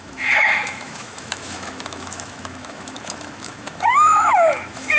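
A man's high-pitched, wavering vocal squeals, rising and then falling in pitch, about four seconds in, with a shorter one near the end.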